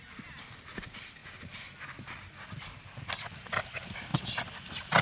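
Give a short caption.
Horses galloping through a cross-country water complex.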